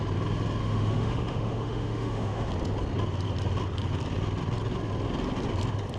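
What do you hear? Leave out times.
Yamaha Ténéré 700's parallel-twin engine running under way.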